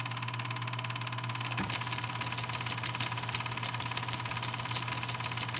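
A steady low hum, joined about one and a half seconds in by rapid, irregular sharp clicking, several clicks a second.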